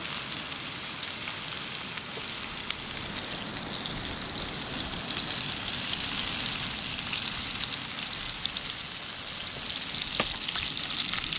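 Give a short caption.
Hot oil sizzling and crackling as breaded fish fillets fry in a cast-iron pan.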